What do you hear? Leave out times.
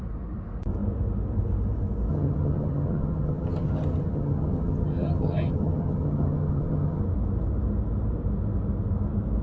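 Car engine running, heard from inside the cabin, its pitch holding fairly steady with no clear revving.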